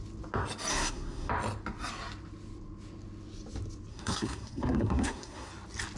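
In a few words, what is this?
spoon and bowl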